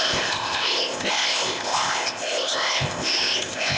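Basketball court sound: a ball dribbled on the hardwood floor with uneven thuds, over crowd voices and short squeaks.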